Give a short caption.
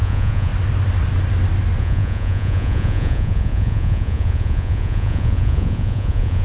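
Car driving at a steady speed: a constant low rumble of engine and tyres on the road, with wind noise on the microphone.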